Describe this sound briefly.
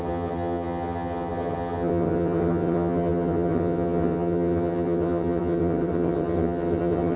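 Steady cockpit noise inside an F-15C Eagle in flight: the jet's engines and the air rushing over the canopy, a constant loud rush with a steady hum.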